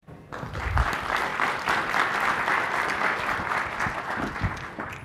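Audience applauding in a lecture hall, the clapping starting suddenly just after the start, holding steady, then thinning out near the end.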